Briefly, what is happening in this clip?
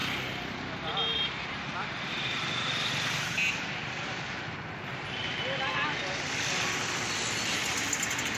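Bus engine running with steady street noise, and scattered voices of people boarding.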